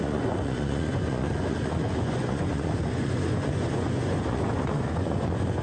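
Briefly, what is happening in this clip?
Steady wind rushing over the microphone above a low, even engine drone, heard while riding along.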